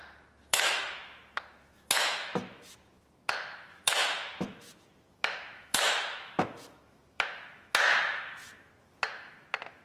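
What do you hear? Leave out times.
Hammer blows driving a wooden handle further into the eye of a 3 lb hammer head.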